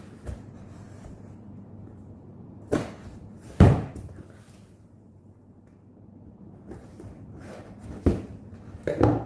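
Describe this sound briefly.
Cardboard box being cut open and handled: a blade scraping along the taped cardboard, with scattered knocks and rustling of the flaps.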